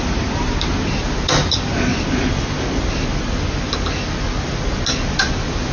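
Small screwdriver tip clicking against the trimmer potentiometer of a DC buck converter module as it is turned: a few sharp clicks, the loudest about one and a half seconds in and fainter ones around four and five seconds in, over a steady low hiss.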